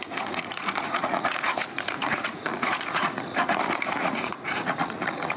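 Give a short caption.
Plastic lunch box scraping, clattering and knocking on concrete as a puppy pushes, drags and mouths it, in an irregular run of scrapes and knocks with no long pause.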